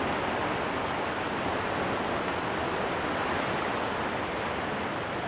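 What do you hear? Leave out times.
River rapids rushing and churning white over rock ledges, a steady, unbroken roar of water.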